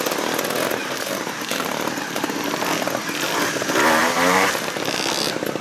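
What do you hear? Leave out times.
Two-stroke trials motorcycle engine running on light throttle.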